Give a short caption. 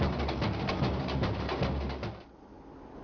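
Samba school percussion band (bateria) playing a fast, dense rhythm over deep drums.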